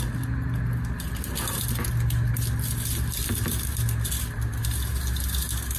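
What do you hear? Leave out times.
Small metal keychain hardware being handled: hex bit holders and a locking carabiner clip clicking and jingling as they are fitted together, in scattered small clicks.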